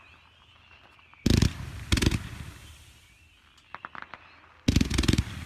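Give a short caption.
Consumer fireworks, mortar shells and Roman candles, launching and bursting.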